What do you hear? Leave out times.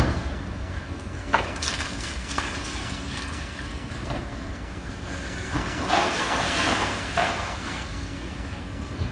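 Wrecking ball striking a brick building under demolition.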